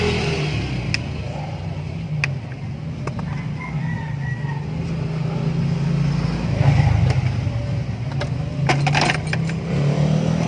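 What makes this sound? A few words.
car engine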